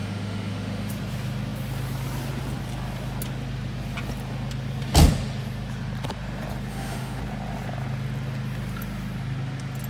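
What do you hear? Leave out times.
Rolls-Royce Silver Cloud II's 6.2-litre V8 idling steadily.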